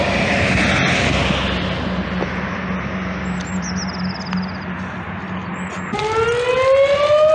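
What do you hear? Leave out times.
A low engine hum.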